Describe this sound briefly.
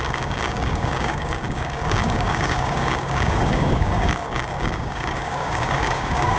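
Wind rushing over the microphone and tyre and road noise from a racing bicycle riding fast in a pack.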